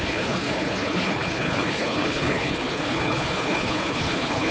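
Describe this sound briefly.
A steady mechanical hum and rumble at an even level, with a faint, constant high whine.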